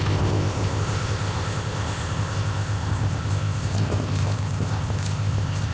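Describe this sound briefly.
Sexton self-propelled gun's Continental radial engine running as the tracked vehicle drives.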